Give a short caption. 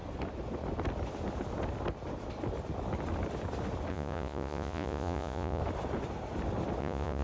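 SE9 passenger train running at speed: a steady rumble of wheels on the rails mixed with wind buffeting the microphone.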